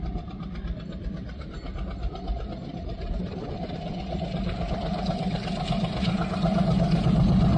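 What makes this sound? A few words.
diesel locomotive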